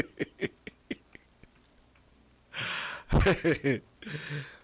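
A man laughing: a quick run of pitched ha-ha pulses that fade out over the first second and a half, then a second, breathier burst of laughter about three seconds in, ending in a sharp breath.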